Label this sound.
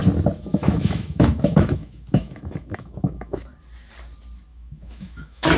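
handling noise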